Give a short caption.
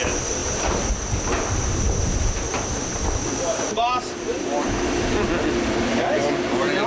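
Steady background noise on the launch pad structure: a low rumble like wind on the microphone, with a steady high hiss.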